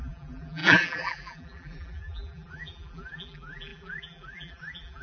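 Creekside summer ambience: a steady high-pitched insect buzz, joined from about halfway through by a run of short rising chirps repeating two or three times a second. One brief loud noise sounds about half a second in.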